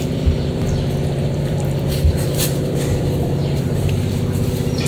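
A steady low hum made of several evenly spaced tones, unchanging throughout, with a few faint clicks over it.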